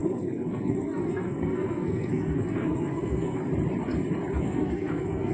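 Front-loading washing machine tumbling its empty drum on a rinse cycle: water sloshing and splashing inside over a steady low rumble from the drum and motor.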